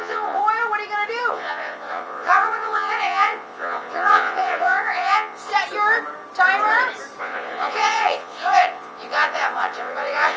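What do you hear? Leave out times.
Speech: a woman talking to a class, with some chatter from students; no other sound stands out.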